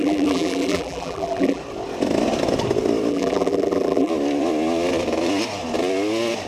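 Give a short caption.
Dirt bike engine revving hard and easing off over and over.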